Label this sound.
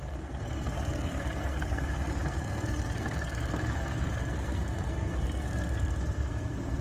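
train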